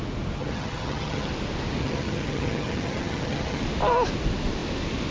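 Steady rush of a shallow creek flowing over stones, with wind buffeting the microphone. About four seconds in, a short high-pitched sound.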